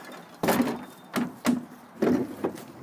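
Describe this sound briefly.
Empty plastic wheelie bin being shoved and wheeled into place, knocking and bumping against the wooden enclosure: one knock.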